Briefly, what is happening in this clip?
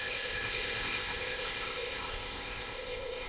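Pressurised CO2 hissing from the gas line into a small stainless steel keg.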